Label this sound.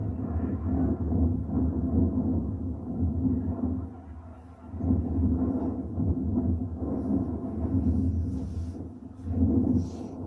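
jet engine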